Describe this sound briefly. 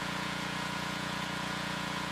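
Wheel Horse garden tractor's Kohler K-series single-cylinder engine running steadily at idle.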